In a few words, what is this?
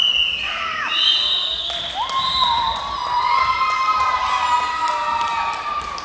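children shouting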